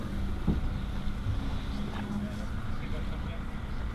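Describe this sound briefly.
A vehicle engine idling steadily, with quiet voices now and then.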